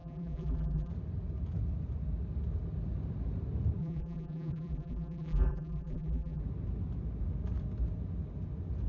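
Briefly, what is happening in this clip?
Cabin noise of an Embraer 190 landing.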